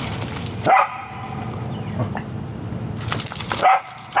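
A dog barks three times in short single barks: about a second in, then twice close together near the end. A short hissing rush comes just before the last two barks.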